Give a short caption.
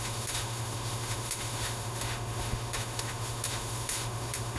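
Stir-frying in a carbon-steel wok: food sizzling in hot oil while a metal spatula scrapes and clinks against the wok, over a steady low hum.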